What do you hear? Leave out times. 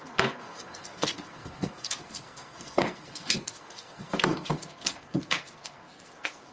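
Homemade wooden folding table being folded up: an irregular string of sharp wooden knocks and clicks as the hinged legs and plywood top halves swing and bump together.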